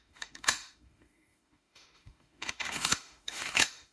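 Remington 7400 semi-automatic rifle's action worked by hand and the trigger dry-fired: metallic clicks and clacks of the bolt and hammer. There is a sharp click a moment in, then a run of louder clacks in the second half.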